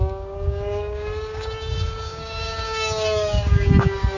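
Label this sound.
RC airplane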